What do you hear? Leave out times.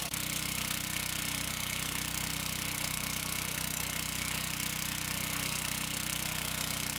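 Small engine-driven portable water pump running steadily at constant speed, drawing water from a pond through its suction hose, with the hiss and splash of its high discharge jet.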